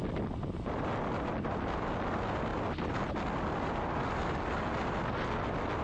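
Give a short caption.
Wind buffeting the microphone: a steady, dense rush of noise.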